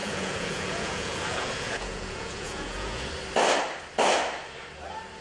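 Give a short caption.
Gunshots heard from outside a house during a police shootout.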